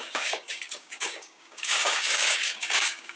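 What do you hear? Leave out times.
A cardboard shipping box being opened and unpacked: irregular scraping and rustling of cardboard and plastic packing, with scattered taps and clicks.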